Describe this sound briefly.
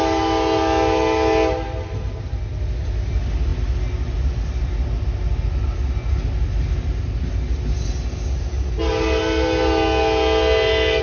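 Freight locomotive air horn sounding the grade-crossing signal: two long blasts, one short and a final long one, the warning of a train approaching a road crossing. A steady low rumble of the train runs beneath.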